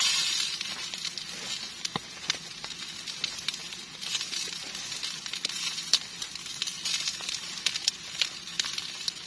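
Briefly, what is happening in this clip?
Heavy rain falling steadily, a constant hiss dotted with many sharp drop ticks.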